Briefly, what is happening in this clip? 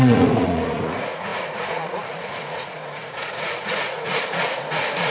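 Rally-style hatchback race car at full throttle on a hill climb.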